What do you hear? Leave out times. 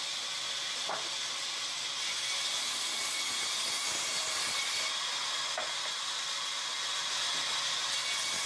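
Sawmill band saw running and cutting through timber.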